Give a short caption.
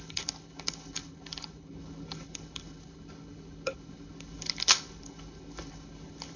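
Kitchen food-preparation sounds.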